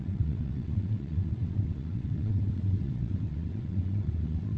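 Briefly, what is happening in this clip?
Steady low rumble of cabin noise inside a Boeing 777-300 airliner descending with its flaps extended.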